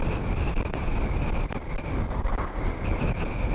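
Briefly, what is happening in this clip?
Zero SR/S electric motorcycle under way at road speed.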